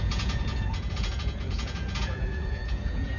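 Cabin noise inside a moving electric jeepney: quick clicking rattles of loose fittings over a low road rumble. A thin high whine comes in near the start, fades, and returns about halfway through.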